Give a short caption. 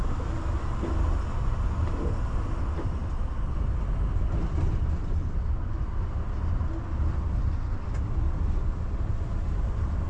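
Steady low rumble of a Scania multi-axle coach cruising at speed, heard from the driver's cabin: engine drone mixed with tyre and road noise on a wet road.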